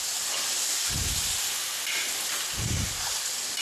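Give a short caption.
Onion-and-spice masala sizzling in oil in a metal kadhai.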